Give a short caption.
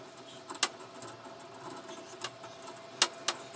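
Metal clinks and knocks from string-trimmer rack hardware being fitted and adjusted by hand.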